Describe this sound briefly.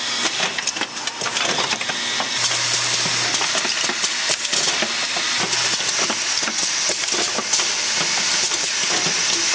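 Automated parts-handling and assembly machinery running, with rapid mechanical clicking and clatter over a steady hiss and a low hum.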